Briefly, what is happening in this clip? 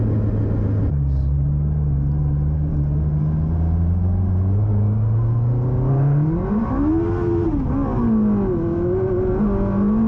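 Yamaha R1 inline-four motorcycle engine in a classic Mini, heard from inside the cabin on the move.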